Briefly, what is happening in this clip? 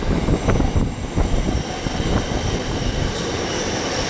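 Container freight wagons rolling past close by: a steady loud rumble of steel wheels on rail.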